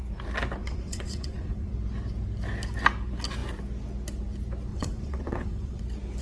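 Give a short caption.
Loose steel saw chain clicking and rattling in the hands as it is worked around a chainsaw guide bar.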